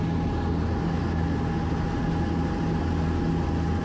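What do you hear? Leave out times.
Tour boat's engines running steadily under way, with a low hum, a steady whine and the rush of churning wake water.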